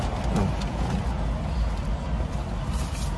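Steady low rumble of a car's cabin, with soft rustling from paper food bags and wrappers being handled.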